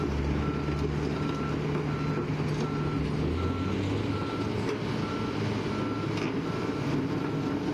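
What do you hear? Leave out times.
Komatsu PC290LC-8 crawler excavator's diesel engine running under changing hydraulic load as the boom and bucket move, its low note rising and falling in steps, with a few sharp clunks.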